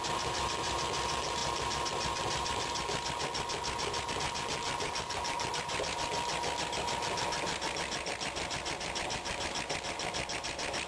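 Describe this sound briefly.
Circa-1923 Brunner air compressor running, driven by its electric motor through a flat belt.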